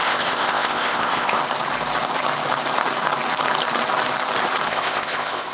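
Recorded crowd applause, steady, fading out near the end.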